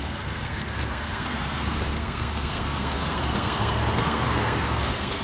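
Black Cat smoke can firework burning with a steady rushing hiss that swells slightly about three and a half to four and a half seconds in, over a low rumble of wind on the microphone.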